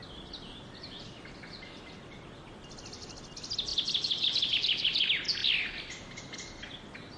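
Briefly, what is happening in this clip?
Songbird singing: scattered quiet chirps.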